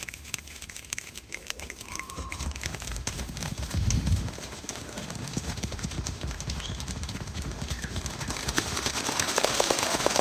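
A group making the sound of rain together: scattered clicks and taps that build steadily denser and louder, like a shower coming on.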